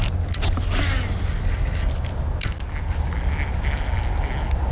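Two sharp clicks about two seconds apart, with a few smaller ticks, as a baitcasting reel and rod are handled, over a steady low rumble.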